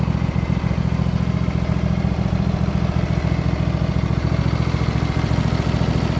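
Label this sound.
lawn tractor engine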